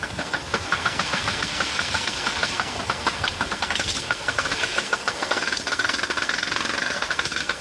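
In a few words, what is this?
snowmobile engine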